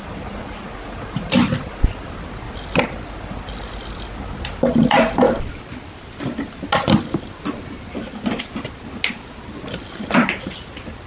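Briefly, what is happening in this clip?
Sharp clicks and knocks from desoldering work: a spring-loaded desoldering pump snapping, and large electrolytic capacitors being pulled off their board and set down on a wooden bench.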